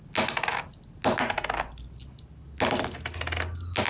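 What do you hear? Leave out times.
Australian $2 coins clinking against one another in the hand and being set down one at a time on a tabletop, in sharp separate clicks.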